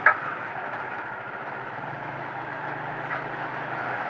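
Motorcycle engine running steadily under a haze of street-traffic noise, with one brief sharp sound about a quarter second in and a fainter one about three seconds later.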